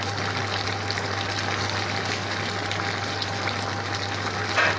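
Large pan of chopped onions, carrots and peppers boiling hard for a curry base gravy: steady bubbling with many small pops and a louder splutter near the end. A steady low hum runs underneath.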